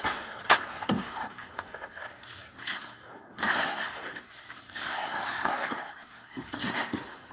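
Water poured from a bucket onto a heap of gravel, sand and cement, splashing and sloshing, for hand-mixed concrete; near the end, a shovel scraping through the wet mix.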